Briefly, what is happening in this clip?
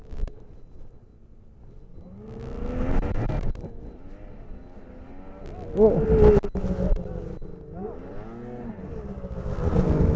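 Yamaha SRX snowmobile's two-stroke engine revving in repeated rising and falling bursts.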